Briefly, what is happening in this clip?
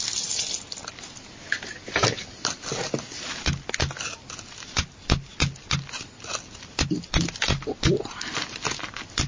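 Metal digging tool picking and scraping at crumbly, gravelly soil: a run of sharp, irregular clicks and gritty crunches as the grit breaks away.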